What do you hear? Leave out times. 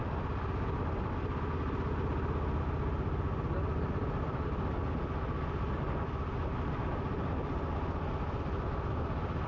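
Motorcycle riding at a steady pace: engine running evenly under heavy wind noise on the action camera's microphone, with no changes in speed or pitch.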